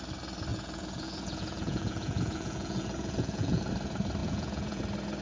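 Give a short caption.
Massey Ferguson 3635GE tractor's diesel engine running steadily under load as it pulls a raspberry-planting trencher through tilled soil.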